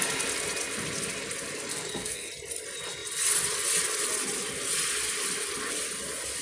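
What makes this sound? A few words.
frying food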